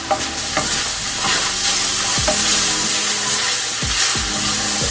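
Chopped onion and smoked calabresa sausage sizzling steadily in olive oil in a stainless steel skillet, stirred with a wooden spatula that scrapes against the pan a few times.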